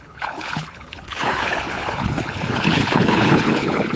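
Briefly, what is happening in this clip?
Shallow muddy water splashing and sloshing as someone wades and scoops through it with a woven bamboo basket trap.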